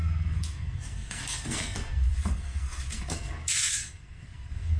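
Utility knife slitting the packing tape on a cardboard box, with scratchy scrapes and scattered clicks, then a short, loud rasp of cardboard about four seconds in as the box flaps are pulled open.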